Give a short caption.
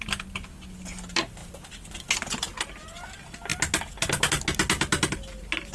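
Cordless drills and plastic battery chargers being handled against a plywood wall rack: irregular clicks and knocks of plastic on wood.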